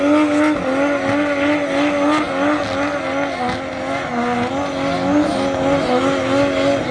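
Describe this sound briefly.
Nissan GT-R R35 drift car with a swapped turbocharged RB34DET inline-six, drifting hard: the engine runs high with its pitch wavering up and down as the throttle is worked, over tyre squeal.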